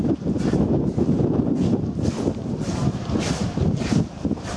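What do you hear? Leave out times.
Wind buffeting the camera microphone: a loud, gusting low rumble that rises and falls unevenly.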